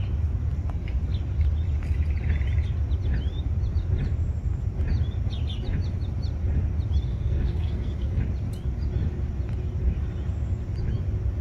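Small birds at a seed feeder chirping, many short quick calls that are busiest in the first half, over a steady low rumble.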